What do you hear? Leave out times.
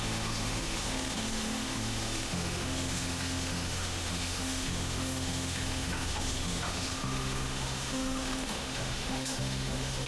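Beef and chicken sizzling as they fry in a non-stick divided hot pot, stirred and turned with tongs. Now and then there is a light click of the tongs against the pot.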